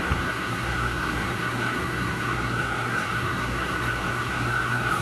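Steady room hum and hiss, with no other sound until one short click near the end.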